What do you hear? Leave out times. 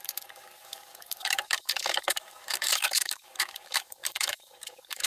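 Dusting by hand: a microfiber cloth rubbing and wiping over furniture and small objects in irregular scratchy strokes. Light clicks and clinks come as items are picked up and set down.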